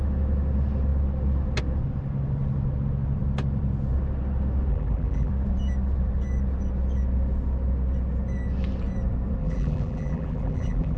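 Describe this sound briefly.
Lorry's diesel engine running steadily under way, a low drone with road noise, heard from inside the cab.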